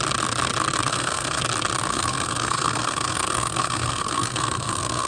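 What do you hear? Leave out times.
Caster wheel rigged as a prize wheel, spun hard on its axle and whirring steadily as it coasts.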